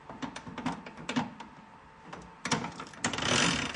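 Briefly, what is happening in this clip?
Hand socket ratchet clicking in short runs of strokes, bunched into several spells with pauses between them, as nuts are run down onto new carriage bolts.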